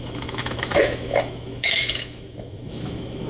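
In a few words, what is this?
voice and clinks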